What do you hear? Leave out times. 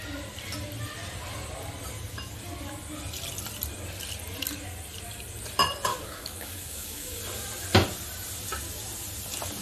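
A spoon stirring wet gram-flour (besan) pakora batter in a stainless steel pot: a steady soft wet scraping, broken by several sharp clinks of the spoon against the pot's side.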